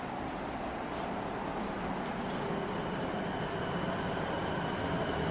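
A JR East Ome Line commuter train running, heard from inside the carriage: a steady rumble of wheels and running gear that grows slightly louder. A thin, steady high whine joins about halfway through.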